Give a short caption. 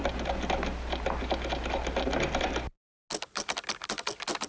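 Rapid keystrokes of typing over a low steady hum.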